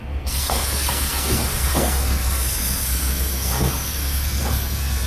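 Compressed air hissing out of an off-road tire on a beadlock wheel as it is deflated, starting suddenly about half a second in and slowly easing, with a few light knocks over it.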